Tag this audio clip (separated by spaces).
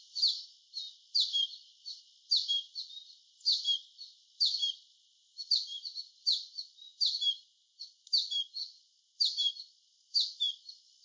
birdsong field-recording